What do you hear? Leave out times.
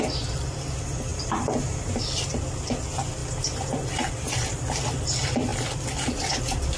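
A hand stirring and squeezing a thick flour-and-egg batter in a plastic bowl, with irregular light clicks and knocks.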